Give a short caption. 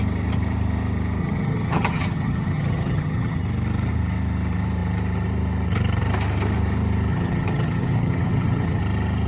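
Small engine of a Worky Quad WX15 compact skid steer loader running steadily, its pitch shifting slightly a few times, with occasional knocks.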